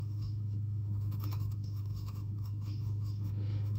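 Pencil shading on sketchbook paper: faint, irregular short strokes of graphite scratching back and forth, over a steady low hum.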